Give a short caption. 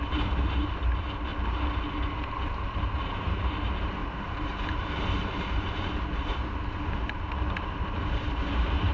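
Motorcycle riding at a steady speed: engine running with wind rush and road noise, and a steady hum.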